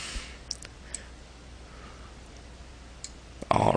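A few faint computer mouse clicks, about three, spread over a quiet stretch while a window is dragged into place on screen.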